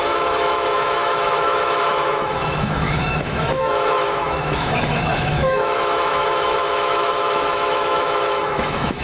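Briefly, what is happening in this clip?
Diesel locomotive's multi-tone air horn sounding long, long, short, long, the grade-crossing signal, heard from a coach of the moving train. Underneath, the coach rumbles steadily with a regular clickety-clack of wheels over rail joints.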